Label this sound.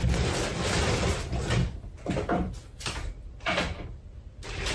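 bag rustling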